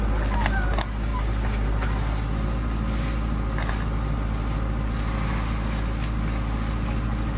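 Kubota DC-70 combine harvester's diesel engine running steadily with an even low hum, with one sharp click about three and a half seconds in.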